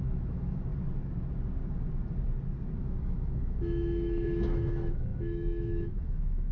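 A car horn sounds twice: a long two-note blast of just over a second, then a shorter one. Underneath is the steady rumble of engine and road noise inside a moving car's cabin.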